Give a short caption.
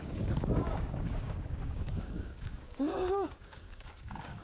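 Mountain bike descending a rough dirt trail, heard from a helmet camera: wind rushing over the mic, tyres rolling over dirt and roots, and the bike rattling and knocking over the bumps.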